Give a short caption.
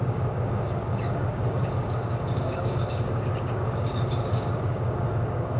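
Diesel locomotive of a standing passenger train idling, a steady low rumble.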